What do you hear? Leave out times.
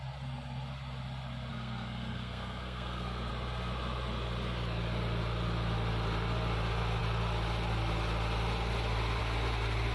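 Diesel engine of an Isuzu Elf 125 PS light truck pulling hard up a slippery mud slope. It grows louder as the truck passes close by.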